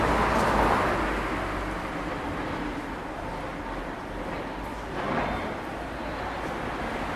Dolny Sopot, Sopot, Polska - Under the bridge
Recorded under a train bridge in Sopot, Poland. You can hear the nearby construction and people walking by. Unfortunatelly, the only time a train rode by got a bit disturbed by a city bus. Recorded with Zoom H2N.
Sopot, Poland, 30 August 2013